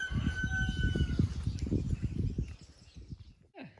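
A rooster crowing: one long held call that ends about one and a half seconds in, with low rumbling thumps beneath it.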